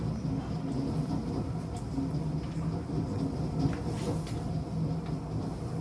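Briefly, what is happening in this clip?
Train running on the rails: a steady low rumble.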